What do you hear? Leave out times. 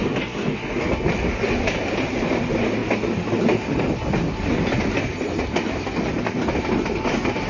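Train rumbling along the rails with wheels clicking over the track as a diesel locomotive passes on the next line.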